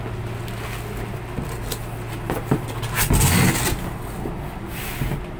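Cardboard shipping box being opened by hand: a few light clicks and taps, then a loud scraping rustle of the cardboard flaps about three seconds in, and a softer rustle near the end.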